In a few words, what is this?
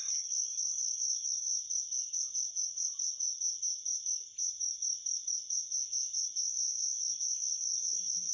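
cricket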